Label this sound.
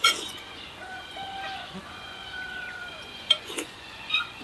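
rooster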